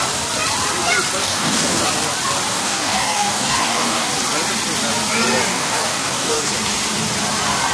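Steady rush of water splashing into a swimming pool from an artificial rock waterfall, with people's voices chattering in the background.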